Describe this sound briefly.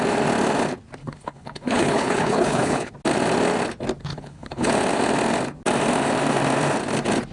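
Simple household electric sewing machine stitching a three-step (dotted) zigzag through lycra and elastic.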